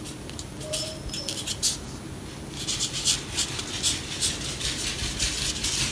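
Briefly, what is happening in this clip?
Fine-tip black permanent marker writing on paper.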